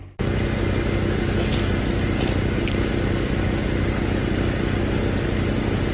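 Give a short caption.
A vehicle engine idling steadily, a low, even hum that does not change pitch.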